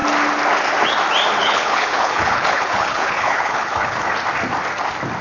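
Audience applauding, dying away gradually, with three short high chirps about a second in.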